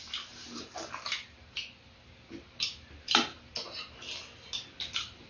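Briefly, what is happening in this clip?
Chopsticks and a spoon clinking and tapping against bowls and a stainless-steel serving bowl on a metal tray during a meal: irregular light clicks, a few at a time, without any steady rhythm.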